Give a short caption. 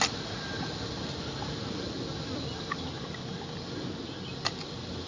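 Long-tailed macaque biting and chewing a piece of crisp green fruit.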